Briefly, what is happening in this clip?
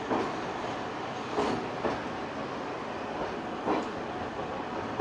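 Tosaden Kotsu 700-series tram running along the line, heard from on board: a steady rolling noise with irregular knocks as the wheels pass rail joints.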